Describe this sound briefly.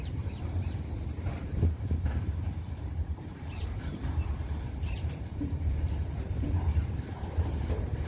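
Freight train of covered goods wagons rolling past.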